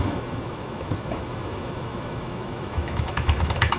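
Computer keyboard being typed on: a single key click right at the start, then a quick run of keystrokes about three seconds in.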